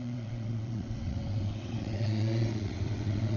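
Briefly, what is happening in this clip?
Motorcycles riding through a hairpin bend one after another, their engines running with the revs rising and falling as they lean through the curve and accelerate out of it. The sound breaks off abruptly several times as one pass cuts to the next, and it is loudest as a bike passes close.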